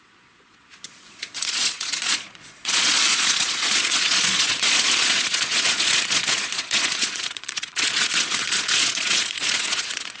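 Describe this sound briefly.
Thin plastic mailer bag being handled and torn open by hand.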